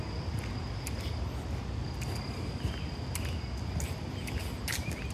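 Woodland insects giving a steady high-pitched drone, with scattered short clicks and a few brief chirps over a low rumble.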